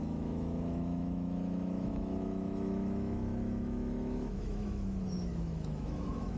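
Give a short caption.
Ferrari 250 GT Drogo's V12 engine heard from inside the cabin under hard driving. Its pitch climbs and falls sharply again and again as it works through gear changes and corners.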